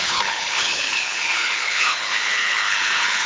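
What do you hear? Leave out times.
Handheld electric circular saw crosscutting a wooden board, its motor whine bending in pitch as the blade loads up in the wood. The cutting comes in three spells.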